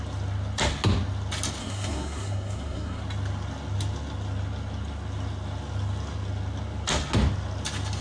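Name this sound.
bow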